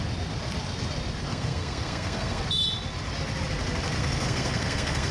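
Street noise: a steady low rumble with a brief high-pitched chirp about two and a half seconds in.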